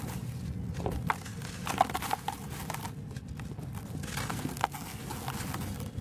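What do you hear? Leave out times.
Dry sand-and-cement lumps crunched and crumbled between fingers, with gritty crackling and the hiss of powder pouring back into a bed of dry cement dust. The crumbling comes in bursts with short pauses.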